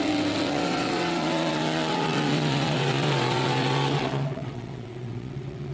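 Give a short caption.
Square-body Chevrolet pickup's engine at full throttle pulling a weight sled, its pitch falling slowly under the load.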